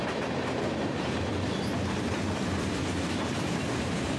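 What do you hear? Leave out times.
A passing freight train's cars (hoppers, boxcars and tank cars) rolling by: a steady, loud rumble and rattle of steel wheels on the rails, with short high squeaks now and then.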